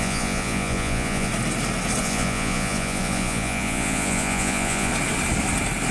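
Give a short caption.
Tractor engine running steadily while it drives a corn thresher that is being fed cobs, giving a constant, dense machine noise.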